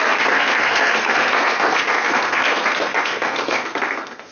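Audience applauding, many hands clapping, the clapping thinning and dying away near the end.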